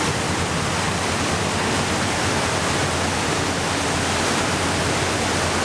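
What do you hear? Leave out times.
Tour boat's engine running steadily with rushing water, a dense, even rumble with a low hum, echoing under a low brick-vaulted bridge.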